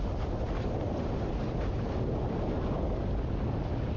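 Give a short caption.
Heavy wind buffeting the microphone in a wind of about 20 to 25 knots, over water rushing past a windsurf board as it sails through chop.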